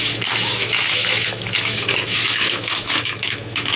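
Paper instant-pudding packet crinkling as it is tipped and shaken to pour the powder into a pot of milk: many small, irregular crackles.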